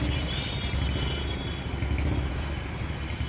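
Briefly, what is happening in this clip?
Motorcycles and small motor vehicles driving across a railway level crossing, engines running and passing close by in a steady low rumble that swells as they go past.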